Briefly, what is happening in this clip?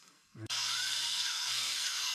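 Harbor Freight Chicago Electric close-quarters drill drilling a pilot hole through the car's steel firewall.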